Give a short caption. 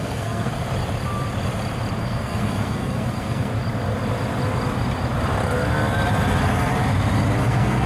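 SU45 diesel locomotive's engine throttling up as it pulls a passenger train away.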